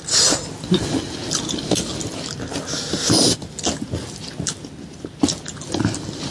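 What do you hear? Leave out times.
A person chewing food close to the microphone, with many small crunches and wet mouth clicks.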